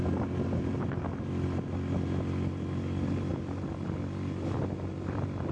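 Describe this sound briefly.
Motorcycle engine running steadily while riding along, with wind noise rushing over the microphone.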